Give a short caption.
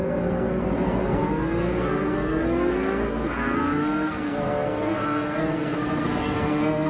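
Motorcycle engine with an aftermarket exhaust, revving up through the gears while riding; its pitch climbs and falls back at each gear change, over and over.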